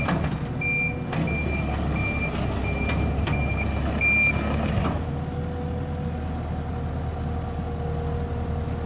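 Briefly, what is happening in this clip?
Takeuchi TL140 skid steer's Isuzu four-cylinder turbo diesel running steadily.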